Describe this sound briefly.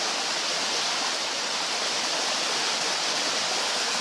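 Small waterfall, with little water in the river, spilling thinly down a steep rock face: a steady rush of splashing water.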